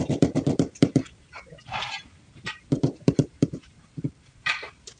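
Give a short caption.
Mallet tapping a marble slab down into its mortar bed to seat and level it.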